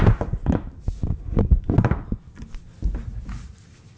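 Handling noise from a camera being grabbed, moved and set down: a run of knocks and thumps, loudest in the first two seconds, fading out near the end.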